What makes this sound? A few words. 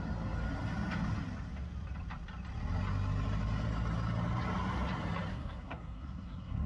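backhoe engine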